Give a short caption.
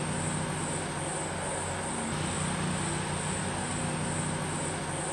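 Steady ambience: insects droning at a constant high pitch over a low, even hum.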